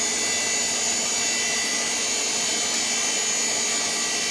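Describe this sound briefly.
VAX 4000-100A minicomputer running steadily during its power-on self-test: an even whir of its cooling fans and drives with a constant hum in several pitches.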